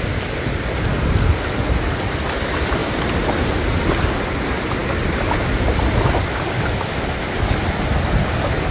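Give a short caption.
Small, gentle waves of the Gulf of Mexico washing up onto the sand.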